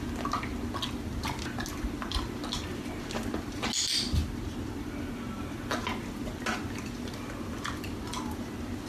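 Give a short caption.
A dog chewing a treat.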